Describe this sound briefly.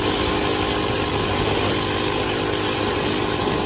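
Modified Coleman CT200U minibike's 196cc single-cylinder engine, fitted with a 30 mm PWK carburetor, running at a steady, unchanging speed.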